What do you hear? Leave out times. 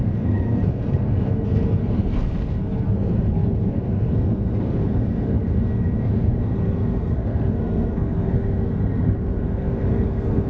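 Airbus A330-200's twin jet engines at takeoff thrust, heard from inside the cabin: a loud, steady roar with a low rumble and a steady hum.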